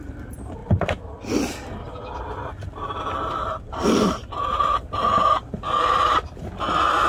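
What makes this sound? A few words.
chicken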